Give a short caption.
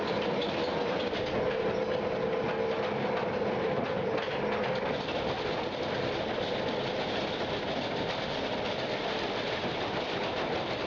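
Roadheader cutting into the heading face: a steady mechanical din with a constant clatter and a hum.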